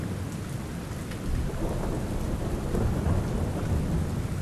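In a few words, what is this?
thunderstorm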